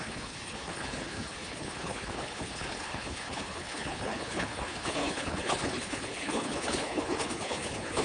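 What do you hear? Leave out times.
Moving passenger train: steady running noise, with the wheels clacking over rail joints.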